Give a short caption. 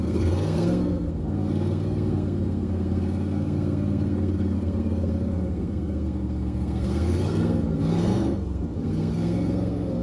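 LSA-swapped LS V8 with a Brian Tooley Stage 2 cam in a Formula 242LS sterndrive boat, running on the trailer with water fed from a hose. It idles and is revved lightly.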